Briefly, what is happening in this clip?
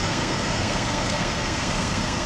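Blue diesel shunting locomotive running as it hauls a tank wagon away, its engine and the rolling wagon a steady noise that slowly fades.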